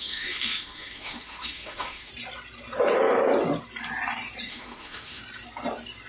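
Diced peas, carrots and onion sizzling in oil in a wok while being stirred with a wooden spatula, at a steaming rather than smoking heat. About two and a half seconds in there is a louder sound lasting about a second.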